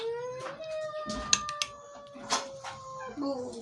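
A cat giving one long drawn-out meow that rises in pitch at first and then slowly falls over about three and a half seconds. A few sharp clinks, like a spoon against the metal pot, sound over it.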